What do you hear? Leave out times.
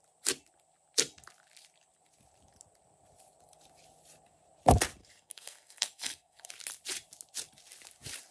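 Thick glossy slime, with clay and makeup mixed in, stretched and pressed by hand, giving irregular sticky pops and crackles in clusters.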